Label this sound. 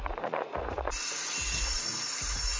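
air duster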